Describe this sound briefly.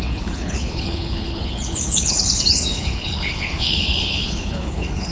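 Birds chirping and singing in short, high, quickly falling phrases over a steady low background rumble.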